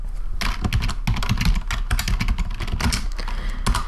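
Computer keyboard typing: a rapid, uneven run of key clicks starting about half a second in, as a short word is typed.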